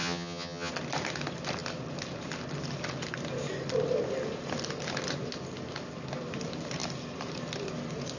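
Scissors cutting along the edge of a plastic package wrapper, the film crinkling and crackling with each snip.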